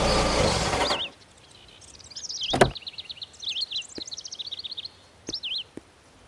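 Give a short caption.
Ford Fiesta sedan pulling in and slowing to a stop, its engine note falling.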